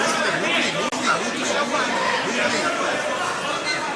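Many overlapping voices of spectators talking and calling out around the mat, with a brief dropout in the sound about a second in.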